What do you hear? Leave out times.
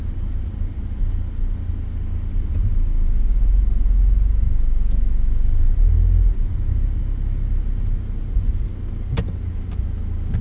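Car engine and road noise heard from inside the cabin while driving: a steady low rumble.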